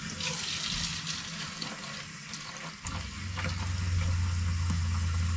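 Kitchen faucet running water into a plastic spray bottle, filling it. A low steady hum joins about two and a half seconds in, and a knock sounds near the end.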